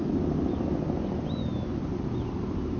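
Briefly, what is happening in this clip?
Boeing B-17 Flying Fortress's four Wright Cyclone radial engines droning as the bomber flies away, the sound slowly fading.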